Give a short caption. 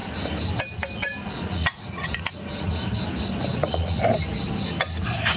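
A metal spoon stirring, scraping and clinking against a steel cooking pot over a wood fire, with short knocks.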